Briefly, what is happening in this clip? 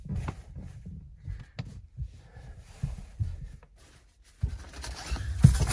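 Knocks, thumps and rustling of fabric and bedding as a person moves around on the floor of a hard-shell rooftop tent, with a low rumble from the tent platform.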